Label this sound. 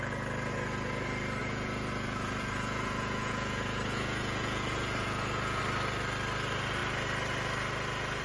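tiller engine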